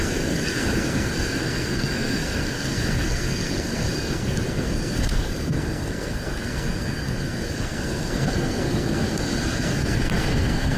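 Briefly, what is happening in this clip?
Wind buffeting the microphone over the wash of surf, a steady low rumble.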